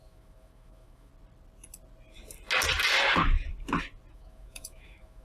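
Computer mouse clicking a couple of times. About three seconds in there is a loud rush of noise, and a shorter one about a second later.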